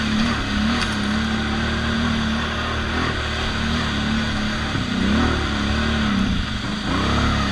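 ATV engine running steadily while riding over a rough dirt trail, its pitch dipping and rising a few times in the second half.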